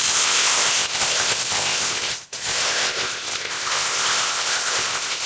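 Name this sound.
plastic bag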